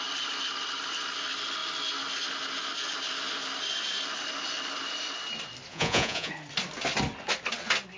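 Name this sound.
angle grinder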